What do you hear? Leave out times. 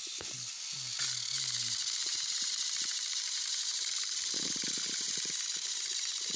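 Battery-powered toy train motors whirring and gear-grinding as two motorized engines strain against each other on plastic track, with a fast rattle of gears and scattered clicks from wheels and couplings.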